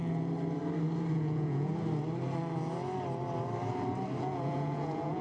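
Several race car engines running hard together, their pitch rising and falling as the drivers work the throttle through the corners of the circuit.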